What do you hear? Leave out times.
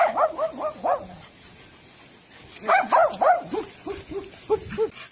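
A dog yipping.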